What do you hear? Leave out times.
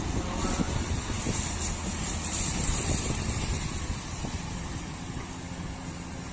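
Diesel engine of a Komatsu PC200 hydraulic excavator running steadily as the machine digs soil, a low rumble throughout.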